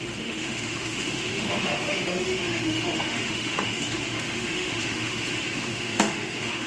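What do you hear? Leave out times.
Steady rushing hiss of water, with a low hum beneath it.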